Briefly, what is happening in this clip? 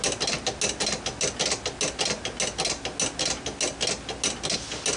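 3D-printed grasshopper escapement clicking as its pallet arms engage and release the escape wheel teeth, the clock running on its maintaining spring for a bench test.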